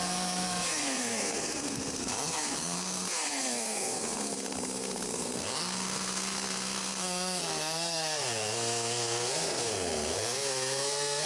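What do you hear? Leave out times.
New Zomax 6510 two-stroke chainsaw run in on a small log, its engine revving up and dropping back over and over. Its pitch holds high through each cut and sags to a low idle between cuts.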